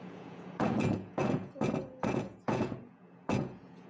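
A batter-filled metal tube cake pan knocked down on a table six times in quick succession, each knock a sharp thud with a brief metallic ring. This is the usual tapping that settles the batter and knocks out air bubbles before baking.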